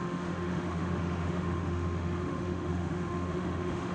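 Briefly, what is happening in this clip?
Kubota DC-93 rice combine harvester running steadily under load as it cuts and threshes standing rice. Its engine and machinery make an even drone with a faint higher whine above it.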